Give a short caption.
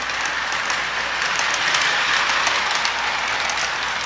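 K-Line O gauge boxcab locomotive pulling boxcars on three-rail track: the steady rolling whir of the wheels and motor.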